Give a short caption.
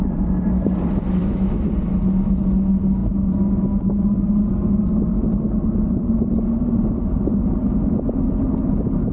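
Fat-tyre bike riding along pavement: a steady low hum that drifts up and down in pitch with speed, over a constant wind rumble on the microphone.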